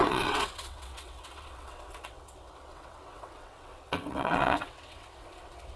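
A slotted metal spatula scraping across a non-stick frying pan twice, in two short strokes, one at the start and one about four seconds in, as it is pushed under a folded omelette.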